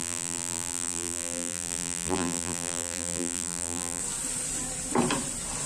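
Mushrooms and bell peppers sizzling in butter in a frying pan while being stirred with a spatula. A steady sizzle runs under a few sharper scrapes of the spatula on the pan, about two seconds in and again about four and a half seconds in.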